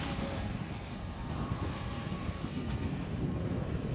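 Wind buffeting the microphone, the loudest sound, with the faint steady whine of two radio-controlled V-hull model speedboats running fast across the water; the whine fades after about two seconds.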